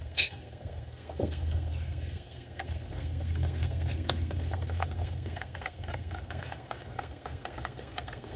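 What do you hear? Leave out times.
Hand wiping the inside of a round glass terrarium bowl.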